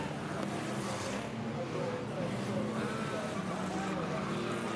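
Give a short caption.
Several 3-litre banger racing cars revving hard at once, their engine notes rising and falling over each other as they spin their wheels, with tyres skidding on the track.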